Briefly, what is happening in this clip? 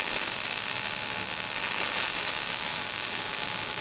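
Electric arc welding on a steel bucket frame, building up weld.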